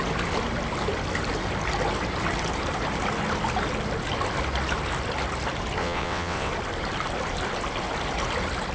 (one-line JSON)
{"title": "吉安溪, Ji'an Township - Stream", "date": "2014-09-29 08:47:00", "description": "Stream, Drainage channel, Traffic Sound\nZoom H2n MS+XY", "latitude": "23.98", "longitude": "121.59", "altitude": "24", "timezone": "Asia/Taipei"}